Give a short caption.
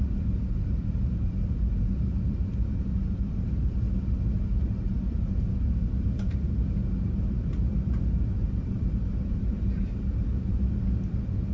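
Steady low cabin rumble of an Airbus A380-800 climbing after takeoff, heard inside the cabin at an upper-deck window seat: engine and airflow noise with a faint steady high whine above it.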